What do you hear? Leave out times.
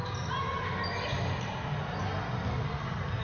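A volleyball being struck and bouncing on a gym floor, a few separate thuds that echo in a large hall, with voices in the background.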